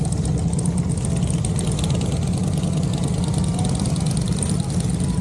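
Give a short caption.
A line of big touring motorcycles riding slowly past one after another, their engines making a steady low rumble.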